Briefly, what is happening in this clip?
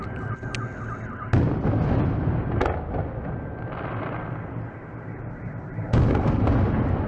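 Aerial firework shells bursting at close range.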